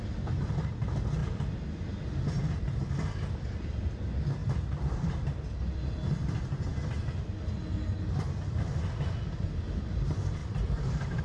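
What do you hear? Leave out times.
A CSX freight train's flatcars, loaded with containers, roll past in a steady loud rumble, with irregular clacks from the wheels over the rail joints.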